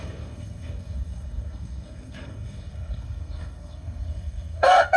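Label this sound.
rooster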